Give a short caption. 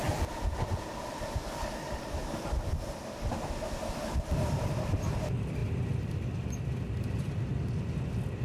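Passenger train running, heard from inside the carriage.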